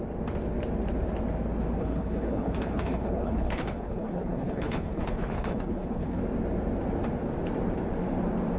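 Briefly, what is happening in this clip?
Double-decker bus running along a street, heard from its upper deck: a steady low engine and road rumble.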